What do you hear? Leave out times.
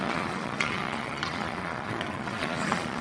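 Hockey drill on ice: pucks shot off sticks, blades knocking on the ice and pucks striking goalie pads, with skates scraping, as many sharp knocks and clacks scattered irregularly over a steady rink din.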